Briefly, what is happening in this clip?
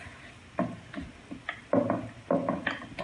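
Scattered light knocks and taps of stuffed paratha dough being pressed flat by hand on a round rolling board.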